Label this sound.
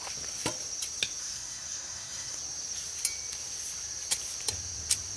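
hoe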